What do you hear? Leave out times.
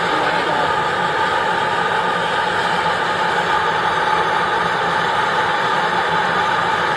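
Coleman Exponent Denali backpacking stove burning at full flame: a steady, even rushing hiss of gas and flame from the burner.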